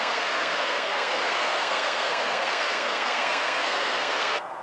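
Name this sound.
river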